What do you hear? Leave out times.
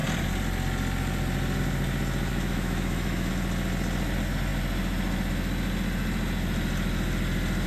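Scattered clicks and knocks from the tractor's controls.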